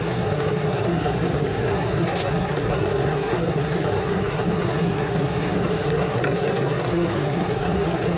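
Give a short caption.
Steady, even drone of a clean-room air blower.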